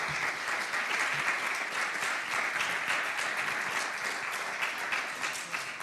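Audience applauding a speaker, a dense patter of many hands clapping that holds steady and then dies away over the last second or so.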